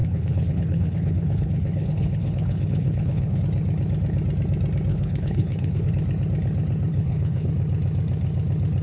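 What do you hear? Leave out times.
Yamaha Road Star Warrior's big-bore V-twin, fitted with a 110 cubic inch big bore kit, running on its first start after the rebuild, with a deep sound. It comes in abruptly and runs at a steady idle.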